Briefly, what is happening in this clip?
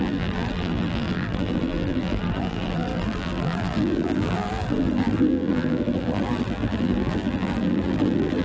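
Off-road motorcycle engine running hard, heard close from a camera mounted on the bike. Its pitch rises and falls over and over with the throttle along a rough dirt trail.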